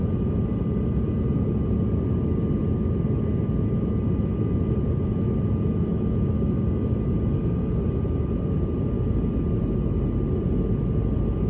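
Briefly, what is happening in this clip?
Cabin noise inside a Bombardier CRJ-900 regional jet in descent: a steady rush of air and engine noise with a low hum and a thin high whine from its rear-mounted turbofan engines.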